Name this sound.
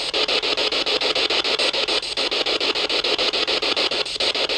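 static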